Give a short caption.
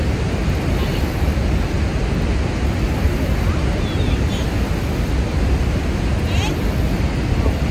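Steady roar of Niagara Falls' falling water, a deep, even rush that does not let up.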